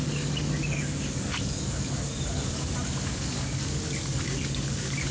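Birds chirping sparsely over a steady low hum, with a single faint click about one and a half seconds in.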